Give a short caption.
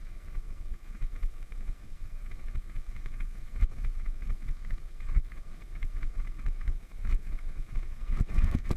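Van Staal 200 spinning reel being cranked on a pencil-popper retrieve, a fine rapid ticking, over a steady low rumble.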